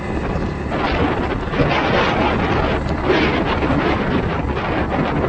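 Heavy wind buffeting the camera microphone on a moving motorcycle, surging in irregular gusts over the ride's road noise.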